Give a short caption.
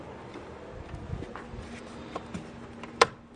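Plastic push-pin clips being pressed by hand into the top of a Jeep Wrangler JL grille, giving a handful of sharp clicks at irregular gaps.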